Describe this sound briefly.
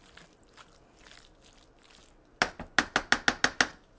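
Wooden spoon stirring chunky chili vegetables in a ceramic crock pot insert.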